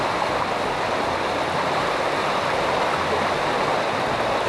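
Shallow creek water rushing steadily over a small rocky cascade, a little quieter near the end.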